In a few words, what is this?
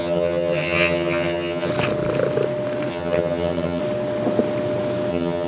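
cat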